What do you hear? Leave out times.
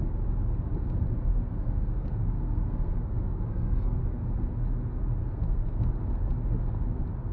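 Car cabin noise while driving on a wet highway: a steady low rumble of the car and its tyres on rain-soaked pavement. Scattered faint ticks of raindrops hitting the windshield.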